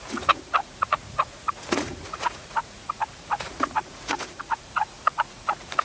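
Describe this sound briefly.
Red-legged partridges calling.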